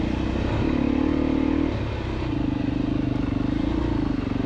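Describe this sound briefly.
Dirt bike engine running as the bike is ridden, its note rising and falling with the throttle.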